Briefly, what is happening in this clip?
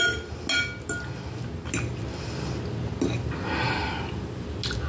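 Close-miked chewing and mouth sounds of a person eating soft oven-baked instant noodles with sausage and melted cheese.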